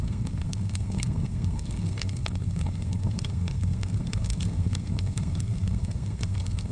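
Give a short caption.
Wood fire burning in a fireplace: a steady low rumble of the flames under frequent, irregular sharp crackles and pops from the burning logs.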